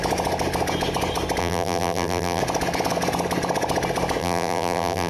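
Honda Dream Yuga's 110 cc single-cylinder four-stroke engine running steadily with no silencer fitted, a loud rapid train of open-exhaust pulses. It is running just after a top-end rebuild with a bored cylinder, new piston and rings, and new valves and guides.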